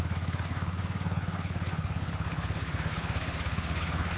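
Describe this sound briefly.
1969 Sears SS12 garden tractor's single-cylinder engine running steadily while the tractor drives.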